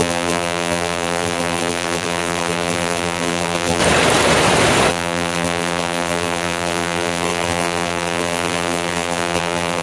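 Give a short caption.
Heavy, steady downpour falling on woodland trees. A few sharp ticks of nearby drops stand out now and then.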